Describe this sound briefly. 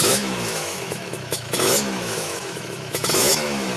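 Lambretta scooter's tuned TS1 230 two-stroke single on a SIP Nordspeed touring exhaust. It fires up, is blipped a few times and settles to an even idle.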